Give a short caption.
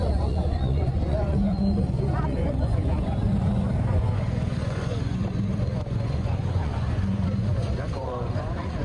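Outdoor crowd chatter, many voices talking over one another, over a steady low rumble.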